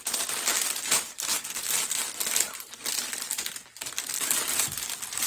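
Plastic snack-chip bags crinkling and rustling as they are handled, shuffled and picked up, in irregular crackly bursts.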